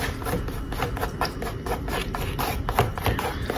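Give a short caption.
A plastic straw scraping and dabbing thick wet acrylic paint across a cloth canvas, making a soft, irregular run of small scratchy clicks.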